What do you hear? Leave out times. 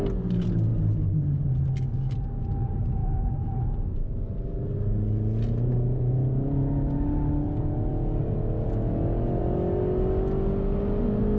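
Renault Mégane 4 RS Trophy's turbocharged four-cylinder engine heard from inside the cabin, driven hard on track. The revs climb under acceleration and fall away several times over as the driver shifts or lifts.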